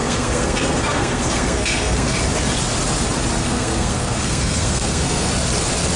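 Steady hissing sizzle of beef cooking on a hot steakhouse grill, with a few faint clicks about a half to one and a half seconds in.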